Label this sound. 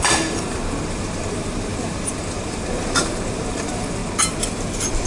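frying pan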